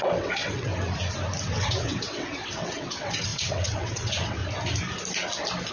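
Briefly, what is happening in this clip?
Water trickling and splashing.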